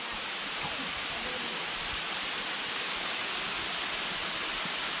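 Waterfall cascading over rock, heard up close as a steady, even rush of falling water; the falls are in strong spring flow.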